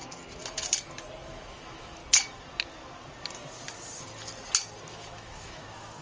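A steel tape measure being handled and laid along a fibreglass centerboard, making a handful of sharp metallic clicks and taps, the loudest about two seconds in.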